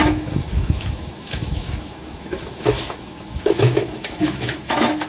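Knife cutting through a tray of baked roqaq in a dark metal baking tray: scattered short clicks and knocks as the blade works through the browned pastry and meets the tray.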